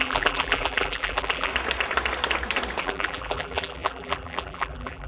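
Audience applauding, thinning out and fading toward the end.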